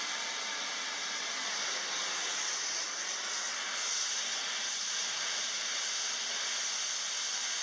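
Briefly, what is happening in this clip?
Gas torch burning with a steady loud hiss as it heats a steel rivet for hot riveting a strake to the wheel rim.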